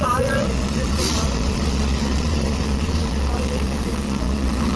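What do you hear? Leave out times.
Fire engine's diesel engine running with a steady low rumble.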